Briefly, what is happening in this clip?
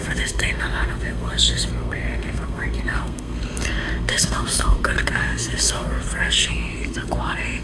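A person whispering throughout, with a few light clicks scattered among the words.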